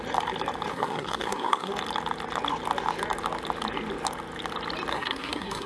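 A single-serve coffee brewer dispenses a thin stream of coffee into a ceramic mug, making a steady trickling, splashing pour. A steady low hum runs underneath.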